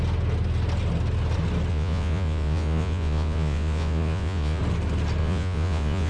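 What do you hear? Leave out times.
Case IH Maxxum 125 tractor's diesel engine running steadily under load, pulling a New Holland BC5070 small square baler whose mechanism is working as it bales straw.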